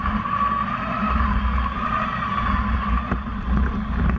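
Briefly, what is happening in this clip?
A small competition robot's electric drive motors whirring, with its frame rumbling and rattling under a camera mounted on the robot as it drives across the arena floor.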